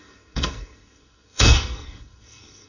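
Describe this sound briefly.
Kitchen knife cutting raw wild boar meat on a plastic cutting board: soft scraping and slicing strokes broken by a few sharp knocks against the board.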